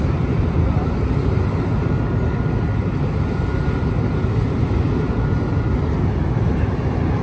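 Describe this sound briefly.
Large car-carrier ship's engines giving a steady low rumble as it pulls away from the pier.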